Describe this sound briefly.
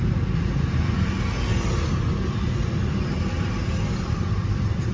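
Steady low rumble of vehicle noise, even throughout with no distinct knocks or clicks.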